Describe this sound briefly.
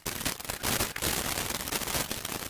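Aluminium foil crinkling and crackling as a sheet is pulled off the roll and handled. A few scattered crackles come first.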